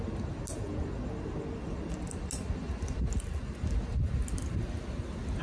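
Amazon parrots eating from a coconut-shell bowl: sharp, scattered clicks of beaks cracking and picking at food, with a couple of dull thumps.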